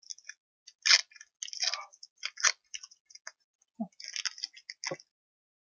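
Paper wrapper of a small piece of Bazooka bubblegum crinkling and crackling as it is unwrapped by hand, in an irregular run of short crackles that stops shortly before the gum goes into the mouth.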